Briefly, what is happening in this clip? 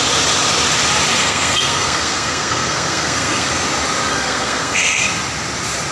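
Steady road traffic noise from passing motorcycles, auto-rickshaws and cars, with a city bus drawing up close alongside.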